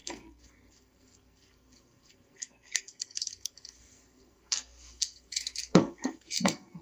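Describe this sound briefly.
Scattered light clicks and scrapes of a screwdriver working against the metal terminal screws of a duplex wall receptacle as it is handled.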